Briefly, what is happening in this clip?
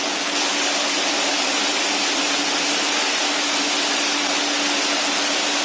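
PET bottle recycling line machinery running.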